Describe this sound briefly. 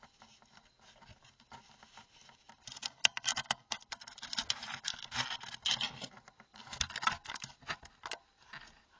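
An animal rubbing and scratching against the trail camera, its fur brushing the housing right at the microphone.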